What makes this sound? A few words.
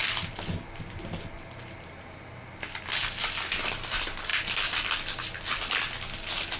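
card pack wrapper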